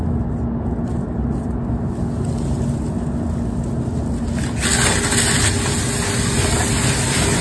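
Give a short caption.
Steady hum and rushing air at a clothes dryer's exterior wall vent.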